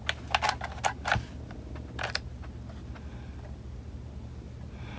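A small hot glue gun being handled and worked while gluing, giving a handful of sharp clicks and taps in the first two and a half seconds. After that there is only a faint steady low hum.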